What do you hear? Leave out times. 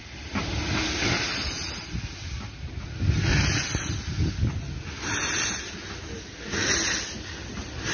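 A 1924 Orenstein & Koppel 0-6-0WT narrow-gauge steam tank locomotive hissing steam.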